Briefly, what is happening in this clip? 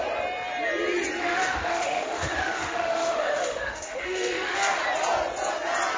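Large crowd of supporters shouting and cheering, many voices at once, swelling and falling in waves.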